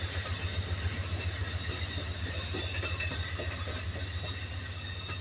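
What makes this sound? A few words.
passenger train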